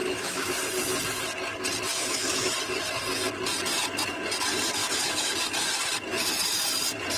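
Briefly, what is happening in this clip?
A wood lathe spinning a wet elm blank while a gouge cuts it, giving a continuous rasping hiss of the tool shaving the wood over the steady hum of the lathe motor.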